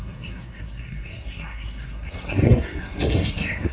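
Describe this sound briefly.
Small birds chirping, many short repeated chirps over a steady low rumble of outdoor background noise.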